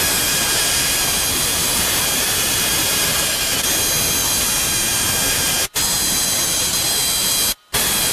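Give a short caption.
Pneumatic needle scaler hammering paint and rust off the cast-iron base of a Bridgeport milling machine, a harsh rattling hiss.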